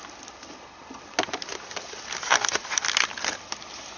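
Rustling and crackling of grass and dry forest litter close to the microphone, a scatter of sharp crackles that grows busier in the second half.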